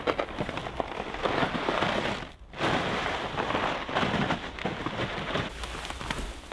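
Dense crackling and crunching of crusty snow, dry brush and grass under boots and a dragged plastic sled, mixed with firewood being handled. The sound breaks off briefly about two and a half seconds in.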